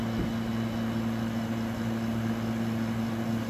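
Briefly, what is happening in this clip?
Zeks industrial refrigerated air dryer's compressor running with a steady hum. It is working normally on a replacement start capacitor and a higher-wattage bleeder resistor.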